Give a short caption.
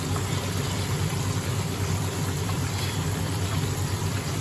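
Chicken karaage deep-frying in oil, a steady sizzle, over a steady low hum.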